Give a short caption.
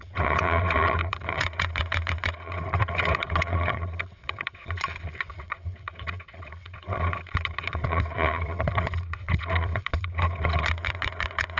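Tippmann A5 paintball marker firing, heard through a camera mounted on its barrel.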